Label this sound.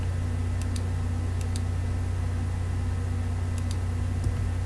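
computer mouse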